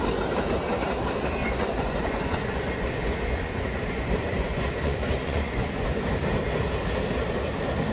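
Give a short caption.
New York City Subway train with R68 cars running on the tracks, its wheels clattering on the rails.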